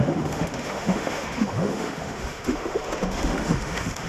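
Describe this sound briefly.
Paddle strokes and water splashing and lapping against an inflatable packraft being paddled.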